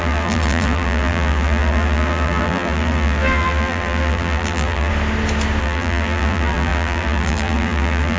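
A steady low hum with background hiss runs throughout. Over it come a few faint, sharp mouse clicks, several in quick pairs, as menu items and the front plane are selected.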